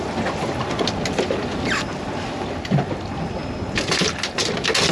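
Steady rush of wind and water around a small fishing boat. From about three and a half seconds in comes a quick, irregular run of sharp knocks and clatters.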